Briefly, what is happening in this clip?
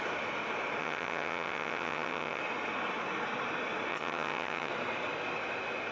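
Rear-loader garbage truck's engine running steadily at idle, an even, unbroken noise with no change in pitch or level.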